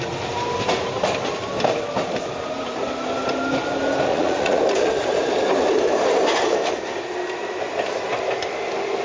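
Tokyu 8500 series electric train heard from inside the car, running loud. A motor whine rises steadily in pitch as the train gathers speed, over the running roar and scattered clicks from the rails.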